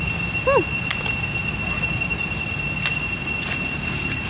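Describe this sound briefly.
A steady high-pitched whine over a low rumble.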